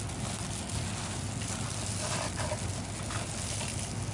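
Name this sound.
bubble wrap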